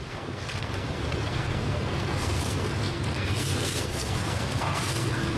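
A low, steady engine rumble that slowly grows louder. Over it, a thin plastic food bag crinkles in several short bursts in the second half as it is filled and handed over.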